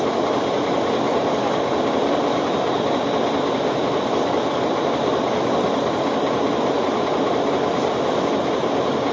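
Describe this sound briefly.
Steady, even drone inside a city bus standing still at a stop.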